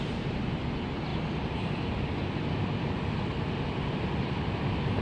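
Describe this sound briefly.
Street traffic.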